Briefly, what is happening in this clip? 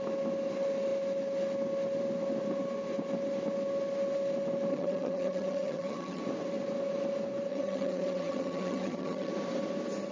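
Train running at high speed: a steady rolling rush of wheels on rail with a constant whine, unchanging throughout.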